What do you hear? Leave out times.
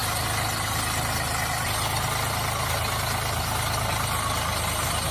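Steady, unchanging tractor engine idling sound, with a low hum and an even haze above it.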